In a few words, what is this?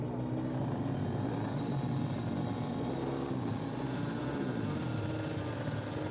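motorcycle engine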